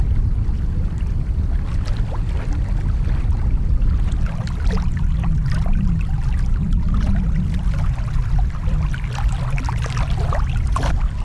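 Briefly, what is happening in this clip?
Small waves lapping and splashing against a rocky lakeshore in an irregular patter, with wind rumbling on the microphone.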